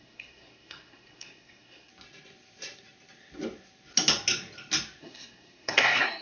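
Metal clinks and clanks from a bench vise being tightened around a steel nail set: a few quick clinks about halfway through, then a louder clank with a brief ring about five and a half seconds in as the vise's sliding steel handle drops.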